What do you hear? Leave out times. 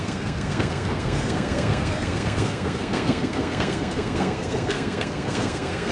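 Narrow-gauge steam train (kkStB U 298.102 and its coaches on 760 mm track) running, heard from a carriage window: a steady rumble and clatter of wheels on the rails.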